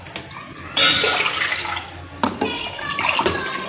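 Water poured from a mug into a steel pot: a splashing pour starts about half a second in, and a second pour follows about two and a half seconds in.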